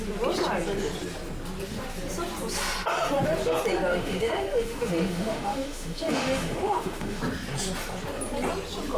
Norshen, Arménie - The train in Armenia, between Gyumri to Norshen
A trip made in train between Gyumri station to Erevan station. The train in Armenia is old and absolutely not reliable ; the marshrutni minibuses are faster and better. It was an interesting manner to travel to see how it works into an Armenian train. It's slow and uncomfortable. People are incoming, and after 8 minutes, the travel begins. Whole transport to Erevan need 3 hours. This recording stops in Norshen.